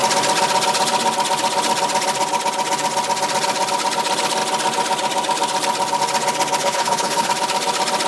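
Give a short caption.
Wood lathe running with a steady motor whine while a scraper shears across the face of a spinning basswood platter, a continuous hissing finishing cut that removes the tool lines.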